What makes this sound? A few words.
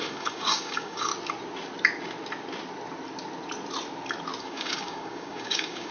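chip eating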